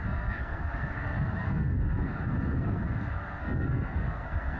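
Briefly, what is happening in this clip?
A huge flock of snow geese calling all at once: a dense, continuous din of overlapping honks.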